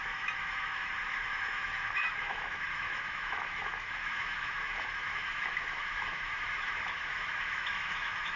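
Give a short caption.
Armstrong 33-W cable-tool drilling rig running steadily, heard thin and without bass as played-back video sound.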